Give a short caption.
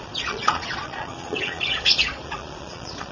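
A flock of budgerigars chattering.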